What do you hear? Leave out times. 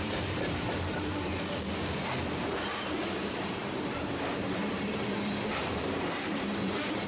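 Loaded covered hopper cars of a freight train rolling past at speed: a steady, loud noise of steel wheels on rail with a clickety-clack of the passing trucks.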